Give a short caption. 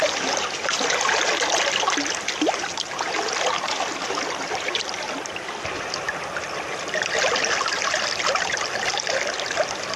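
Shallow river water running and splashing over rocks close by.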